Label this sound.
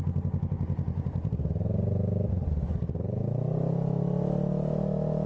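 motorcycle engine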